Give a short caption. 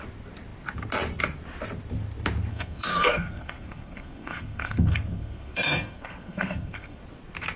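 Scattered light clicks and metallic taps as a bit is changed and its collet tightened with a small wrench on a handheld rotary tool.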